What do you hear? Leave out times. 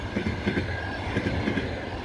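EP1M electric locomotive hauling a passenger train passes close by at speed.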